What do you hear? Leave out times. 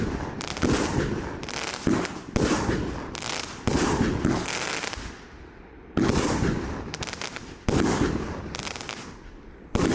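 A 30 mm, 19-shot consumer firework battery (cake) firing tube after tube.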